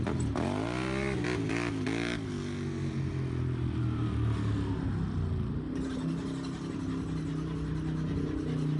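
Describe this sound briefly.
Quad ATV engine revving and accelerating, its pitch climbing and dropping in two bursts of throttle, with steadier running between.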